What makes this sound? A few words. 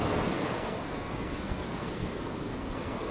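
surf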